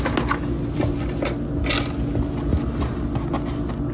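A food package being handled and opened by hand: scattered clicks and crinkling, with a brief louder rustle about two seconds in.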